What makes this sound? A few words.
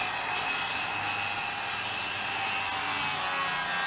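circular saw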